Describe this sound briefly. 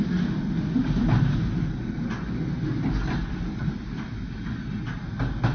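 Passenger train running along the track, heard from inside the carriage: a steady low rumble with irregular sharp clicks of the wheels on the rails.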